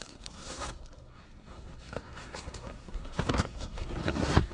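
Plastic bags and cardboard rustling and crinkling as they are rummaged through by hand, with scattered knocks. It gets busier and louder in the second half.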